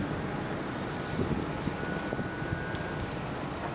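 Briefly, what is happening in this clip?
Steady low rumble of a large ro-ro ferry's engines under way, mixed with wind buffeting the microphone.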